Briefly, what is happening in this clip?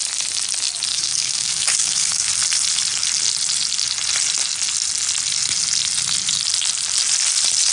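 Food sizzling on a hot black stone slab over a wood fire.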